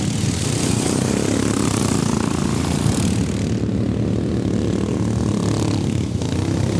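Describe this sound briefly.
Several racing ride-on lawnmower engines running hard as the mowers race over a bumpy grass track, a continuous loud drone. The sound changes abruptly a few times.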